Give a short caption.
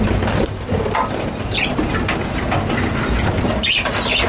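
A flock of budgerigars and cockatiels chattering with many short chirps, with wings fluttering now and then.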